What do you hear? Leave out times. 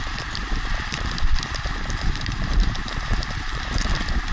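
Dog sled moving over snow: a steady hiss with many small, irregular crunching ticks and a low rumble underneath.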